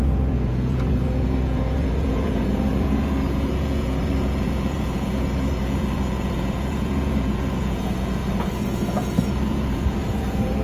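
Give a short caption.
Bobcat 319 mini excavator's diesel engine running steadily under hydraulic load as the boom and log grapple work, with a few knocks.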